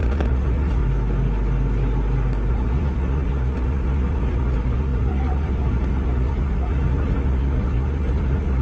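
Steady low hum of background noise, even throughout, with no distinct strokes or events.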